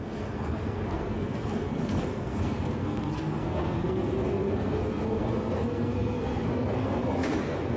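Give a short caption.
London Underground Piccadilly line train (1973 Stock) pulling out of the platform: the traction motors whine, rising in pitch as it accelerates, over the running noise of wheels on rail.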